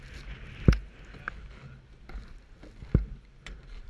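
Skis and ski boots thudding and knocking as a skier sets off, with sharp knocks about a second in and a louder one just after three seconds, over a soft hiss of skis sliding on snow.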